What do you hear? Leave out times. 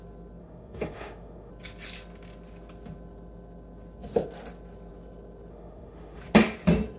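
Kitchen knife slicing wiener sausages on a thin plastic cutting board.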